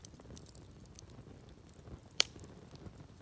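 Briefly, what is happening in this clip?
Split firewood burning in a barbecue grill's firebox.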